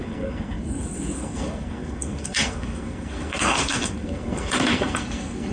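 Gel pens being handled over a colouring book: scattered light clicks and taps, a few at a time, with the most bunched together near the middle.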